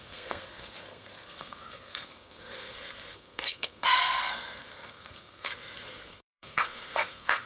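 Wooden spoon stirring namul bibimbap in a wooden bowl: soft scraping with a few light wood-on-wood knocks scattered through, and a brief murmur of voice about three and a half seconds in.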